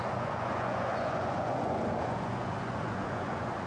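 Caboose of a passenger train rolling past on the track, a steady noise of wheels and running gear with a low hum under it, swelling about two seconds in and easing off.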